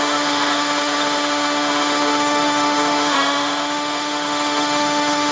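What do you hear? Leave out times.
Electric blender grinding the ingredients for mint sambol: mint leaves, coconut, onion, garlic and chillies.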